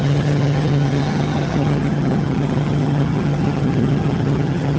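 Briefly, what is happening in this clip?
Engine and road noise of a moving car heard from inside the vehicle, a steady hum.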